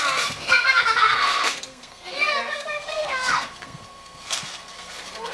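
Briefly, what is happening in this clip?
Young children's voices.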